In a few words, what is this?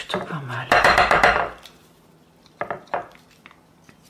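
potato masher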